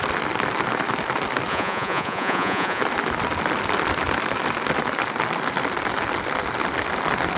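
Steady, even hiss of heavy rain and a rushing flooded stream, with no breaks.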